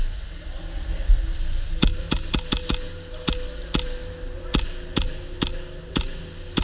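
Airsoft gunfire: about a dozen sharp single-shot snaps starting about one and a half seconds in, quick at first, then spaced roughly half a second apart.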